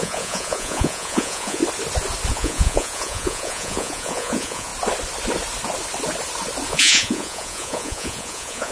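Cattle wading through a shallow muddy river, their hooves splashing and sloshing in the water in many small irregular splashes. One sharp, short hissing burst stands out late on.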